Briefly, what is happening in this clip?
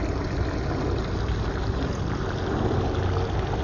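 Shallow seawater trickling and lapping over the rocks of a tide pool, a steady wash of water.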